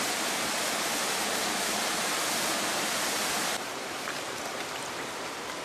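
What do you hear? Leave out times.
Floodwater rushing and churning down a flooded street in a steady, loud torrent.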